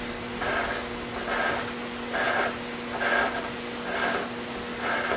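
Pencil lead scratching on paper in short repeated strokes, about one a second, as straight lines are drawn; faint.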